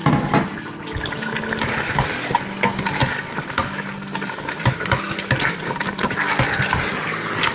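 Wooden spoon stirring chunks of meat in a thick yogurt masala in the stainless steel inner pot of an electric pressure cooker on sauté, with a wet sizzle and irregular light knocks of the spoon against the pot.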